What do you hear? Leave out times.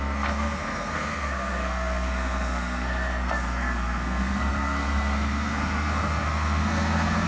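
Cat 950F Series II wheel loader's six-cylinder diesel working a dirt pile.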